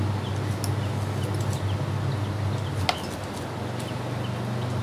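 A screwdriver driving a screw into the plastic motor cover of a stand fan, with two sharp clicks, about a second in and about three seconds in. Small birds chirp faintly and a low steady hum runs underneath.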